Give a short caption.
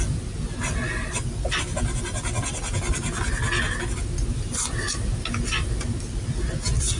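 Pencil scratching on paper in short, irregular strokes while sketching.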